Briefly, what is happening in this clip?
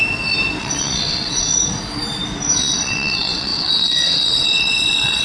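Indian Railways ICF passenger coaches rolling past close by, their steel wheels squealing on the rails in several high-pitched tones that come and go over a steady low rumble.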